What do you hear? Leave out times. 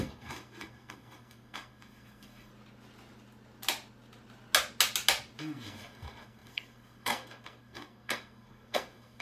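Irregular clicks, taps and knocks of a boombox's plastic casing and parts being pried and worked loose with hand tools.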